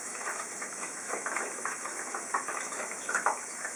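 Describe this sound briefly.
Water splashing and sloshing in a plastic tub as a pigeon is rinsed by hand: irregular small splashes throughout, over a steady hiss.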